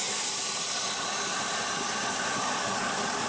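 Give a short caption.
Small steam engine running on live steam, with a steady hiss of steam and condensate blowing out of it as it runs the water out.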